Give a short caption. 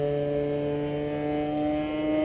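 Internal-combustion engine of a radio-controlled Ultimate aerobatic biplane running in flight overhead, a steady propeller drone whose pitch rises and falls slowly as the model manoeuvres.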